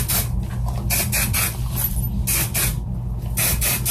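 Aerosol spray can sprayed onto lifted sections of hair in a series of short hissing bursts, several of them in quick pairs.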